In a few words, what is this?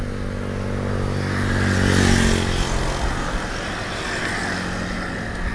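vehicle engine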